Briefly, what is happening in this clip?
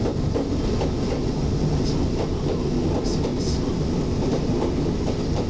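Canadian-built Class M4 diesel locomotive heard from on top of it: a loud, steady engine drone, with train wheels clattering over rail joints.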